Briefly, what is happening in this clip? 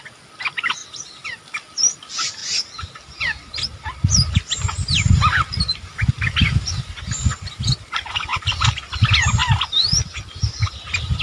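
Bulbuls calling.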